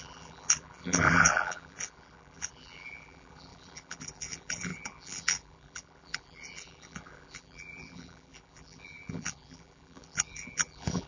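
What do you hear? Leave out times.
Clicks and scrapes of a metal pick digging caked dirt out of the gear teeth of a lawnmower drive wheel, with a few louder scrapes. Small birds chirp repeatedly in the background.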